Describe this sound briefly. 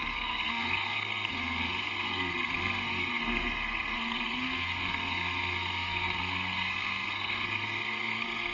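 Historic open-wheel Grand Prix race car's engine running at low revs, heard from an onboard camera mounted on the car.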